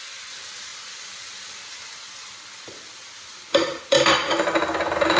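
Wet, drained matzo sizzling steadily in a hot skillet oiled with avocado oil. About three and a half seconds in, a loud knock and rustling close to the microphone cover it for a second and a half.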